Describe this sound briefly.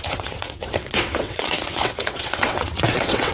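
Plastic shrink-wrap film being torn and peeled off an instant-noodle cup.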